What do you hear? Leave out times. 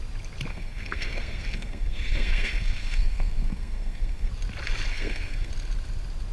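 Hooked redfish thrashing at the surface beside the boat.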